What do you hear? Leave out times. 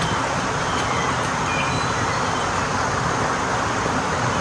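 Steady rushing of a rocky mountain stream.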